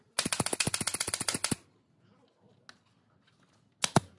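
Pneumatic nail gun firing into pallet wood: a rapid burst of about a dozen shots a second lasting over a second, then two more sharp shots near the end.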